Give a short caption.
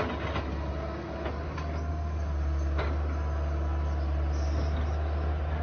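Kobelco tracked excavator's diesel engine running steadily under load, with a whine from the hydraulics that shifts in pitch as the boom and bucket work.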